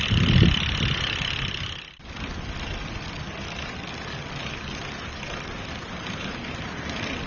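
Steady rush of wind and tyre noise from a bicycle riding along a paved road, heard from a camera on the bike, with a brief drop-out about two seconds in.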